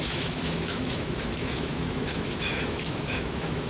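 A dog gnawing on a chew, heard as faint scattered clicks. A brief faint high whine comes about two and a half seconds in.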